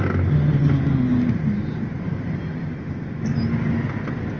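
Car being driven: steady engine and road rumble heard from inside the cabin.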